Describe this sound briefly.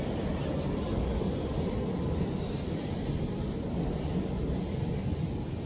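Brussels Metro train pulling into an underground station, a steady low rumble of its steel wheels and running gear as it slows along the platform.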